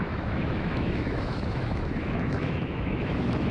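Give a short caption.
Loud, steady rush of water and wind buffeting the microphone of a camera riding feet-first down a high-speed body water slide, with spray splashing over it as the rider picks up speed.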